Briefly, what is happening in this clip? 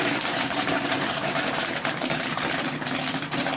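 Popcorn popping rapidly in a commercial kettle popper: a dense crackle of pops over the steady hum of the machine.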